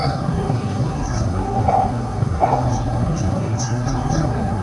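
Birds chirping, with short high calls scattered throughout and two lower calls about one and a half and two and a half seconds in, over a steady low rumble.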